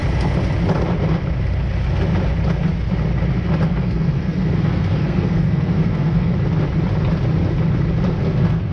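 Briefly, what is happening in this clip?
A 1947 Aeronca Champ's engine and propeller drone steadily at low power through an approach and landing on a grass strip.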